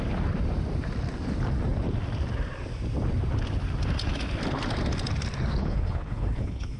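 Wind buffeting a helmet-mounted GoPro's microphone on a mountain bike ridden downhill at speed, with a heavy low rumble from the tyres on the dirt trail and scattered clicks and rattles throughout.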